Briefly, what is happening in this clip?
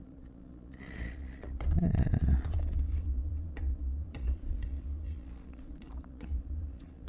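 Computer keyboard keys clicking in sparse, irregular taps.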